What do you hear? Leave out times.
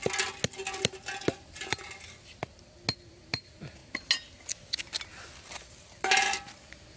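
An empty aluminium drink can knocks and rings as it is laid on hard ground.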